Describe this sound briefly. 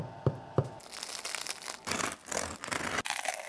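Three sharp knocks.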